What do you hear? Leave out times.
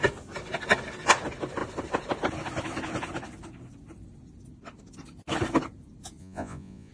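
Wire whisk beating thick pancake batter in a plastic bowl.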